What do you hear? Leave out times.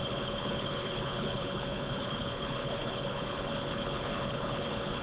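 Metal lathe running, turning down the outside diameter of a small round workpiece, with a steady motor hum and cutting hiss.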